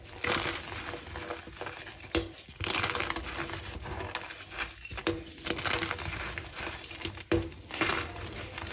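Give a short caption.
Hands crushing and crumbling reformed gym chalk into powder.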